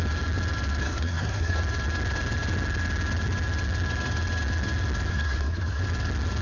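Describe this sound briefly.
Helicopter engine and rotor noise heard from on board.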